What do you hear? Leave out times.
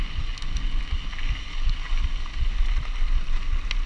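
Mountain bike riding on a gravel track, with its tyres crunching and the frame rattling, under heavy wind rumble on the camera microphone. A few sharp clicks are scattered through.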